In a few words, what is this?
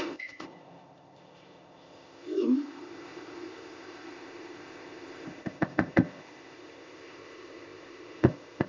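microwave oven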